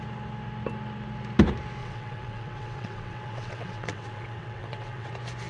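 A single sharp knock about one and a half seconds in and a few faint clicks, over a steady low hum.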